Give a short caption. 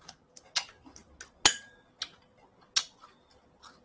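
Eating cornflakes in milk: a spoon clinking and scraping against a ceramic bowl, with chewing, heard as scattered sharp clicks and ticks of uneven loudness.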